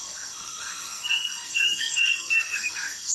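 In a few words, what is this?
cuckoo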